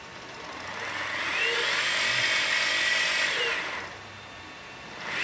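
Brushless drive motors of a small robot whining under an ODrive controller during its startup calibration, with the robot standing still. A high-pitched whine with a thin, steady very high tone swells up, holds for about two seconds and falls away, then swells again briefly near the end.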